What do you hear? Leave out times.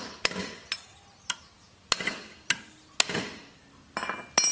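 Irregular sharp metallic knocks, taps and clinks as a screwdriver and other hand tools work on a rusted electric motor's metal housing and end cover to pry it apart.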